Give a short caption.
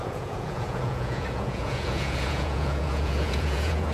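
Diesel locomotive running close by with a steady low engine drone.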